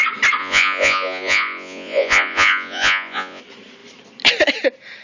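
Small Jack Russell–Pomeranian mix puppy barking and yipping excitedly at a spinning toy: a quick run of high yips, a few more spaced barks, then a last cluster of yelps about four and a half seconds in.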